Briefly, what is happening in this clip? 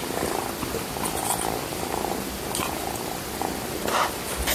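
Tabby kitten purring faintly while it is petted, with a few soft clicks of handling.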